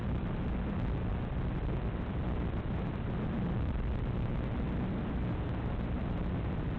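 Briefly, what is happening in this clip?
Onboard sound of an RC Formula 1 car driving hard around a carpet track: a loud, steady mix of drivetrain and rolling noise picked up by the car's own small microphone, with no clear rises or falls.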